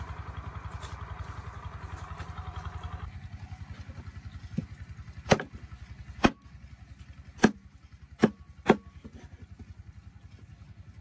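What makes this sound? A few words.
chopping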